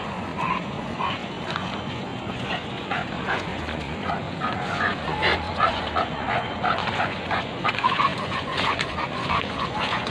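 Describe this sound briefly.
Leashed hunting dogs giving short whines and sniffs as they pull along the trail, over the rustle of feet through dry leaf litter.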